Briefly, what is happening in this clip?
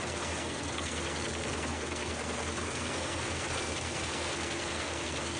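Pezzolato PTH 900 M drum wood chipper, powered by its IVECO C87 diesel engine, running steadily at working speed while chipping branches. The result is an unchanging engine drone under the rushing noise of the drum and the chips being blown out of the discharge spout.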